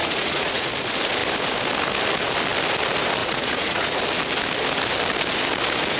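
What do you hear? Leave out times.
Wind buffeting the microphone of a camera on a moving motorcycle.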